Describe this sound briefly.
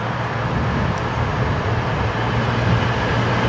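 CrossCountry Voyager diesel multiple unit passing through.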